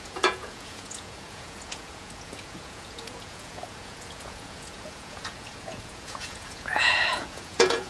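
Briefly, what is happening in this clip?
Steady patter of rain.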